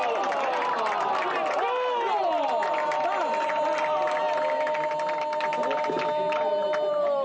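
A football commentator's goal cry: excited shouting, then one long drawn-out call held on a single pitch for about five seconds, over a crowd shouting and cheering.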